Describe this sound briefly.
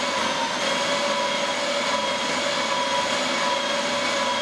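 Paper shredder running without pause as a continuous paper strip feeds up into it: a steady motor whine over an even shredding hiss.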